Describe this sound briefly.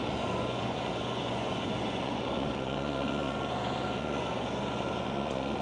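Kioti CK2510 compact tractor's three-cylinder diesel engine running steadily as the tractor drives and works the loader.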